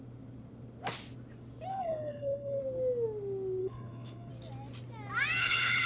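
A sharp swish and smack about a second in, as a toddler swings a toy plastic golf club at a ball teed up in a man's mouth, followed by a long cry falling slowly in pitch. Near the end comes a loud, high yell that rises and falls.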